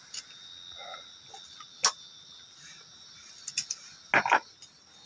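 Sparse clicks and light knocks of hands handling ingredients and plastic bags on a mat. The loudest is a quick double knock near the end. Underneath is a faint, steady high hum.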